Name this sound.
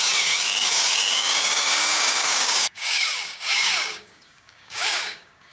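cordless drill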